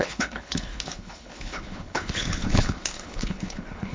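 A blind-box package being worked open by hand: irregular crinkling, rustling and small clicks, louder about three-quarters of the way through.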